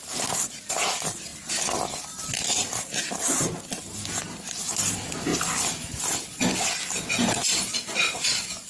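A hand kneading sticky, wet bun dough in a metal bowl: irregular squelches and slaps, with the dough and hand scraping against the bowl's sides.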